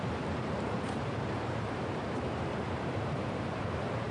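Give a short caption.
Steady rush of fast-flowing mountain water, an even unbroken hiss.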